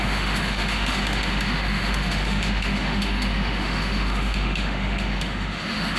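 Cavalex OO gauge TEA oil tanker wagons rolling along model track, their wheels clicking irregularly over the rail joints and pointwork over a steady low hum. The clicks thin out as the train moves away.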